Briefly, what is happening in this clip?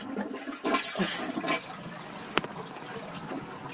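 Toilet flushing.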